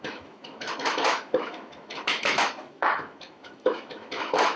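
Chef's knife chopping fresh thyme on a plastic cutting board: a quick, irregular series of sharp taps as the blade strikes the board.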